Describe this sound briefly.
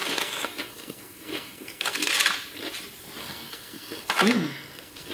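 Irregular crunching and crackling of crackers and cookies being eaten, with light clicks from a plastic Lunchables tray being handled.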